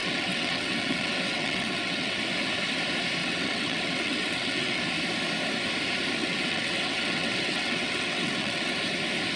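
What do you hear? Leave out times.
Waterfall.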